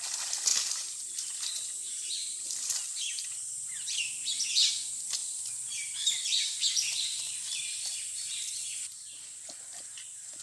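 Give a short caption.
Cast net being hauled out of a pond, with water splashing and running off the mesh and fish flapping in the wet net at the water's edge.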